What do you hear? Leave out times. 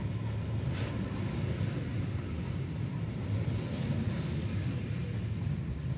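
Container freight wagons rolling past at close range: a steady rumble of steel wheels on the rails, with scattered sharp clacks.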